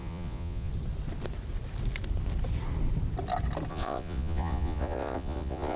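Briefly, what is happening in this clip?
A steady low rumble of wind and water around a kayak.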